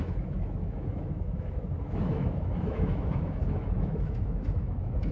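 Steady low drone of a GAZelle van driving at highway speed, heard inside the cab: engine, tyre and wind noise together.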